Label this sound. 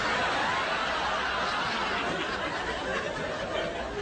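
audience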